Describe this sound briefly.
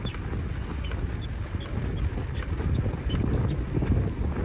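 Bicycle riding heard from a handlebar-mounted camera.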